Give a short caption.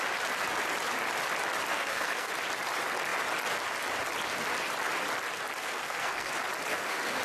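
A large crowd applauding steadily, many hands clapping together.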